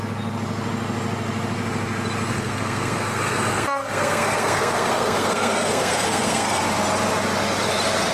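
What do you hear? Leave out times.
InterCity 125 HST passing at speed: the diesel engine of the leading Class 43 power car hums louder as it approaches.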